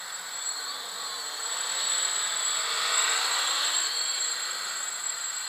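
Small multirotor drone's electric motors and propellers buzzing as it flies past, growing louder to a peak about halfway through and then easing off, the pitch wavering as the motors change speed.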